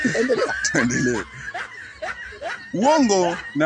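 Men laughing in short chuckles and snickers.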